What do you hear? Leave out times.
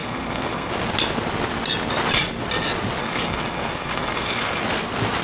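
Metal table knife clinking and tapping against a ceramic plate while butter is spread on pancakes: a handful of sharp clicks.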